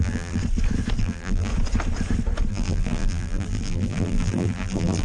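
Santa Cruz Nomad 4 mountain bike clattering down a rocky trail: rapid, irregular knocks and rattles from tyres hitting rocks and the bike's frame and drivetrain, over a steady low rumble.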